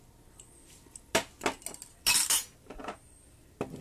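Kitchenware being handled: a few sharp clinks and knocks of dishes and glass, with a longer clattering rattle in the middle.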